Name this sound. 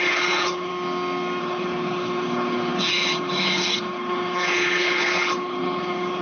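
jointer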